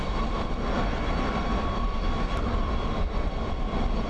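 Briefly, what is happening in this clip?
B-52 bomber's jet engines running steadily: a high whine over a low rumble.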